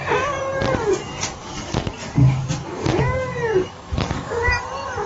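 Domestic cat meowing three times, each meow rising and then falling in pitch, with a few light clicks between the calls.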